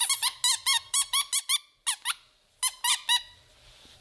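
Squeaker inside a blue plush dog toy squeezed by hand, giving a quick run of short squeaks for about two seconds. After a brief pause come three more squeaks.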